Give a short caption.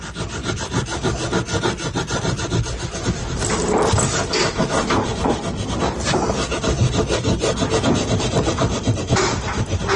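A crayon rubbing back and forth on paper as an area of a drawing is coloured in, in uneven runs of scratchy strokes with short pauses.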